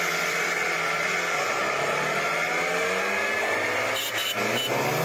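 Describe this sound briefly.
Sport motorcycle engines running under way, the pitch climbing and dropping a couple of times as the bikes accelerate and change gear, over steady wind and road noise.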